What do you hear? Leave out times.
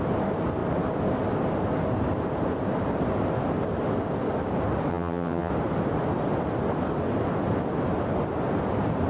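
Fast mountain torrent rushing over rocks: a loud, steady, unbroken rush of water.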